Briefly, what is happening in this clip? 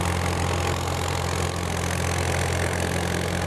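Vehicle engine running steadily at low revs, heard from inside a pickup truck's cab as it creeps along, with a steady low hum.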